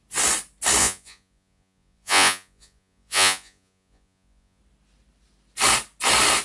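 Aerosol spray can with a straw nozzle giving six short squirts of hiss onto a small model locomotive part. The last two squirts come back to back near the end.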